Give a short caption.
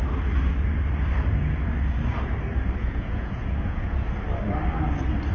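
Indistinct voices of a gathering of people talking quietly, over a steady low rumble.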